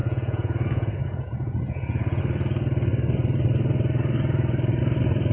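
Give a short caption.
Motorbike engine running steadily under the rider at cruising speed, with a fast, even pulse.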